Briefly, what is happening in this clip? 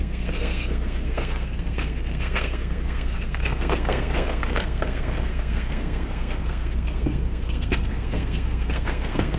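Hands crushing and squeezing reformed gym chalk into powder: soft, irregular crumbling crunches and squishes.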